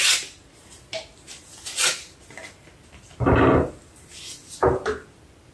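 A few faint, short rustles and taps as dry lasagna sheets are handled and laid into a glass baking dish, spaced a second or two apart, the fullest one just before three and a half seconds in.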